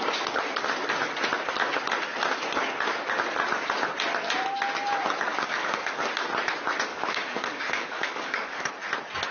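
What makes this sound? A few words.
applause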